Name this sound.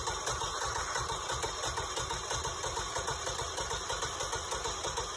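generator starter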